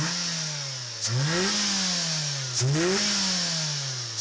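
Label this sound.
car engine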